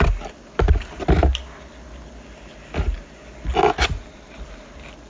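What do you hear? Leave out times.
Close-up eating sounds.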